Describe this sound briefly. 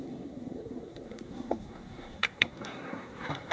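Scattered knocks and clicks of a plastic solar flood light being handled and fitted against a log wall.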